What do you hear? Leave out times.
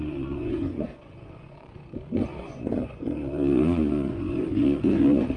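Dirt bike engine revving up and falling back in repeated short throttle bursts, its pitch rising and dropping as it climbs a rough trail.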